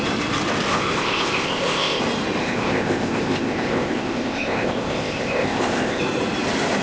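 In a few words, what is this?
freight train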